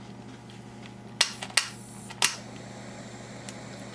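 Three sharp clicks from the igniter of a small pen-style butane torch as it is lit, the second following quickly on the first, over a steady low hum.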